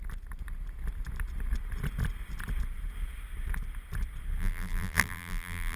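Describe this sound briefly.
Wind rumbling on an action camera's microphone and the scrape and chatter of snow under the rider sliding down a groomed run, with many small clicks.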